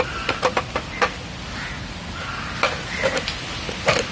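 Sharp plastic clicks and snaps as the clear plastic lens of a Honda Activa speedometer is prised off its clip locks. The clips are hard and brittle with age. Irregular clicks come in quick succession, with the loudest single snap near three seconds in and a double click near the end.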